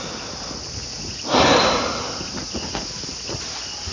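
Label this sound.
sigh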